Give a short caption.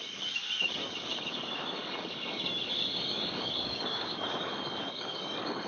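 Train passing, its steel wheels rolling on the rails with a steady high-pitched squeal.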